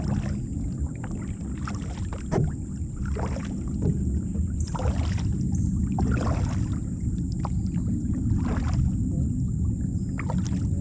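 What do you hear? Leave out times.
Kayak paddle strokes.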